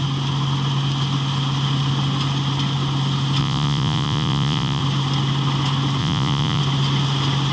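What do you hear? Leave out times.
Combine harvester with a straw-making (toori) attachment running steadily under load as it cuts wheat, with a deep steady engine hum and a constant whir of the cutting and threshing gear.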